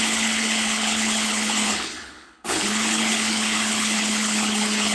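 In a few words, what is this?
blender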